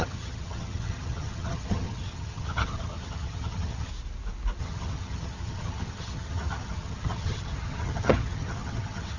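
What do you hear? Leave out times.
Pilot Custom 823 fountain pen's medium nib scratching across smooth 90 gsm Rhodia paper in handwriting strokes, with scattered light ticks as the nib touches down and lifts between letters.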